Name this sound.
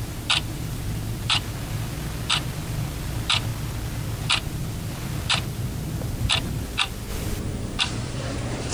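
clock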